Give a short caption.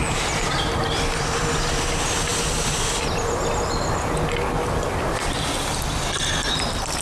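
Outdoor background of steady low noise with birds chirping in short high calls throughout, and a few short clicks.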